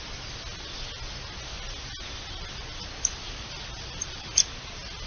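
Sharp, short, high chip calls from small songbirds at the feeders, several of them scattered over the seconds with the four loudest in the second half, over a steady faint outdoor hiss.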